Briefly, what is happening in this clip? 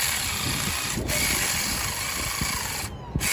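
Power ratchet running in the intake manifold bolts on a 3.6-litre V6.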